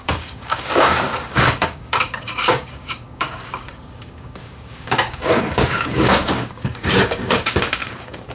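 Clattering knocks and clicks of a VCR's plastic cabinet and metal chassis being handled and tipped up on its side on a workbench, in two bursts.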